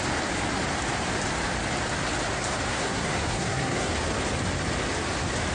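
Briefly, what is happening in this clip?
Heavy rain falling in a steady downpour, an even hiss with no breaks.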